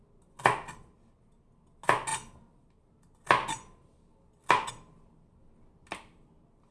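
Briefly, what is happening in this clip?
Chef's knife chopping celery on a plastic cutting board.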